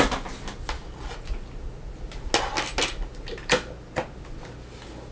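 Scattered sharp clicks and knocks from a plastic heated-blanket controller and its power cord being picked up and handled on a workbench.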